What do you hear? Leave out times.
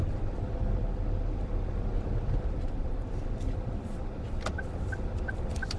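Cabin noise inside a 2013 Daihatsu Move Custom RS, a steady low rumble from its 660 cc turbo three-cylinder and the road.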